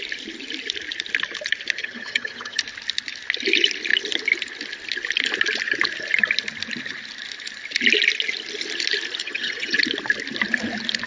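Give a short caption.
Water trickling and splashing in a reef aquarium's circulation, with irregular small splashes and gurgles.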